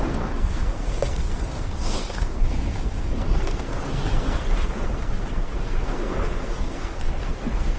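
Wind rumbling steadily on the microphone, with the sea washing against the hull of a small drifting boat.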